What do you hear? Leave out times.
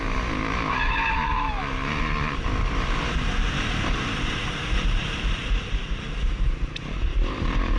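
Honda dirt bike engine revving hard, pitch rising and falling over and over as the rider accelerates, shifts and backs off, with low wind rumble on the helmet-mounted camera's microphone.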